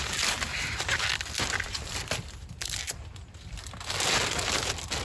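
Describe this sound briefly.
Crinkling and tearing of handled corn: husk leaves being pulled and snapped off an ear of sweet corn.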